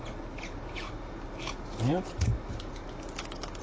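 Trading cards being flicked through by hand, a string of light clicks and card-edge ticks, with one louder tap about two and a half seconds in.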